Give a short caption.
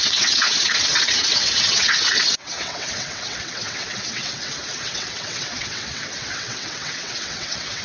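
A stream of rainwater pouring down and splashing onto wet hard ground, a loud steady hiss of splashes.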